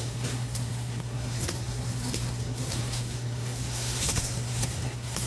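Scissors snipping ivy stems, a scattering of short sharp clicks at irregular intervals, over a steady low hum.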